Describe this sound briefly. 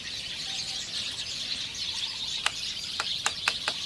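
Forest birds chirping and calling steadily.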